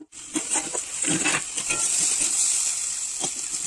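Diced vegetables sizzling in oil in an aluminium kadai, a steady hiss, while a metal spatula scrapes and clicks against the pan as they are stirred. It starts suddenly a moment in.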